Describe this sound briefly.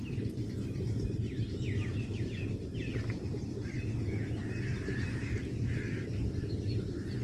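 Birds chirping.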